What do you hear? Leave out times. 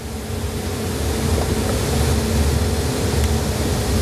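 Shop machine running steadily.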